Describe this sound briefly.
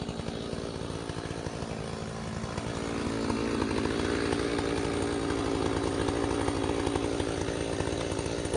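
Stihl chainsaw idling steadily.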